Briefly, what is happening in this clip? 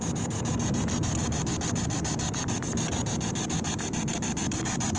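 Steady hiss over a low, slowly shifting rumble inside a car on the move, with a few faint clicks.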